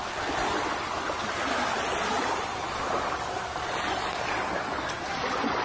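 Small waves lapping steadily at a sandy shore, a continuous wash of water.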